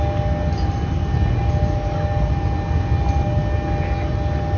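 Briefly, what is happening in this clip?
Railway level-crossing warning alarm sounding a steady high tone, over a constant low rumble.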